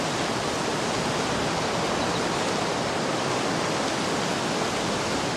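Steady forest ambience: an even, unbroken rushing hiss with no distinct calls or knocks.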